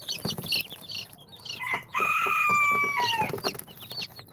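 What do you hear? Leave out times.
Baby chicks peeping and cheeping, with many short high chirps and a few longer, louder calls.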